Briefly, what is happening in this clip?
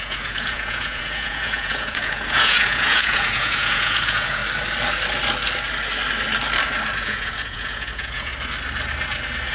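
Motorised toy car racing track running: plastic gears whir and click steadily while small plastic toy cars rattle along the track.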